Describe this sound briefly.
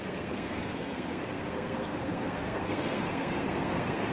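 WAP-7 electric locomotive powering up after its pantograph is raised: its auxiliary blowers run up as a steady hum that grows slowly louder.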